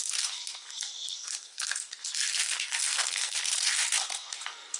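Thin clear plastic wrapper crinkling and crackling as fingers work it open to free a small button badge, the crackling thickest and loudest in the second half.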